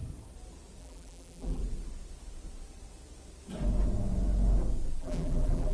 The Brugge bells in the Onze-Lieve-Vrouwkerk. Recorded inside the tower with Tim Martens and Thierry Pauwels.
This is the solo of the biggest bell.
Mariastraat, Brugge, Belgium, 24 August 2014